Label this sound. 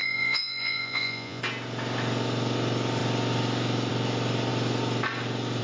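air compressor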